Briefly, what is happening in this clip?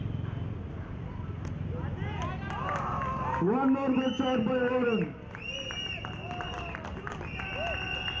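Cricket players' voices talking and calling across the field, none of it clear speech.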